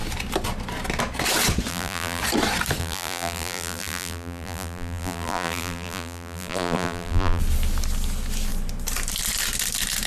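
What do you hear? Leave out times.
Plastic shrink wrap being torn and crinkled off a sealed box of trading cards by hand, in irregular bursts of rustling and crackling.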